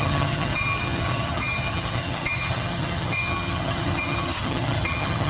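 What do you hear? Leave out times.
Union Pacific freight train's diesel locomotives passing close by, a steady low engine rumble.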